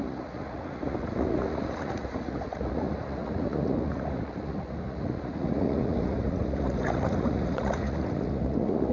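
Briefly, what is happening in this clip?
Wind buffeting the microphone over lapping saltwater.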